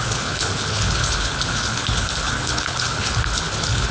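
Steady background noise: a low hum and hiss with scattered faint crackles, and two short ticks about three seconds in.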